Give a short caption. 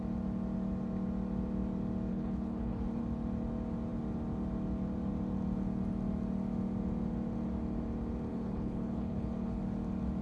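Cabin drone of an Airbus A380's Engine Alliance GP7200 turbofan engines running at steady thrust, heard from a window seat inside the cabin: a steady mix of humming tones over a deep rumble.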